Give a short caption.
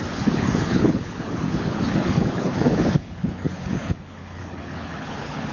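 Pacific P16 off-road logging truck's Caterpillar C15 diesel engine pulling a long train of log trailers.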